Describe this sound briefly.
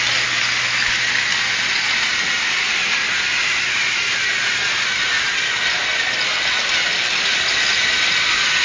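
Small battery-powered motor of a TrackMaster toy train running steadily, with a high, slightly wavering whine.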